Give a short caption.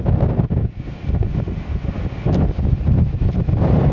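Wind buffeting the microphone over a low rumble.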